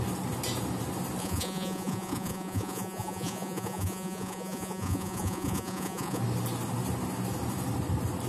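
A steady low hum, with a few short clicks and smacks from people eating rice by hand off metal plates and chewing.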